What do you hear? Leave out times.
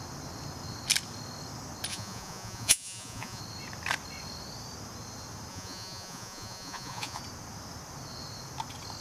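Sharp clicks and clacks of a pistol being drawn and reloaded.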